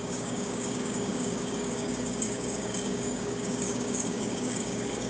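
A fork whisking mustard vinaigrette in a stainless steel bowl: a steady scraping swish with a few light clinks of the fork against the metal, over a constant low hum.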